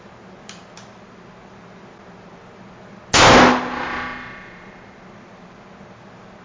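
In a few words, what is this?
rifle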